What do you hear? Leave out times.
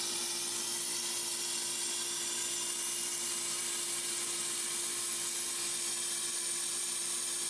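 Nitrogen from a regulated cylinder hissing steadily as it is blown through an air-conditioning condenser coil to push out Rx11 flush solvent, over a steady mechanical hum.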